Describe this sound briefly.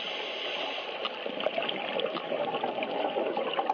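Scuba divers' exhaled regulator bubbles heard underwater through the camera's housing: a steady bubbling rush.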